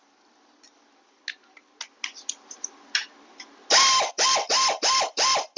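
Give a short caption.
Hand socket ratchet run quickly in about seven loud clicking strokes as it tightens the small oil bolt, a banjo-type bolt, on the engine.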